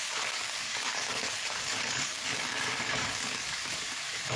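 Leek, onion and mushroom sizzling in a frying pan as dry long-grain rice is poured in and patters onto the pan. There is a sharp knock near the end.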